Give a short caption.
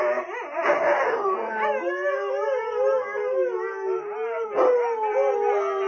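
Siberian huskies vocalizing: first a fast, excited jumble of yips and yowls.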